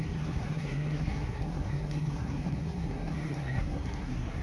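Electric train running along the line, heard from inside the carriage: a steady low rumble of wheels and running gear.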